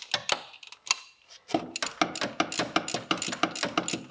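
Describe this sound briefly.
Ratchet wrench clicking rapidly as it is worked back and forth on a stiff 13 mm tensioner bolt.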